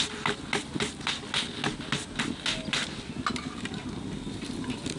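Wood fire burning in a clay stove under an iron tawa, a steady low rush, with a run of sharp, evenly spaced taps, about four a second, for the first three seconds, then only a few.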